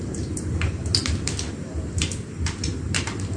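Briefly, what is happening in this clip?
Dried shrimp frying in hot oil in an aluminium wok.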